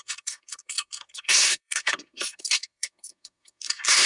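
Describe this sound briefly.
Cordless ratchet running bolts out of a drum brake backing plate: scattered clicks.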